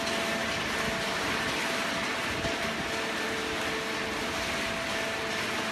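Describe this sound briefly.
Horizontal hydraulic baler running, a steady machine hum with several held pitches from its motor and hydraulic pump.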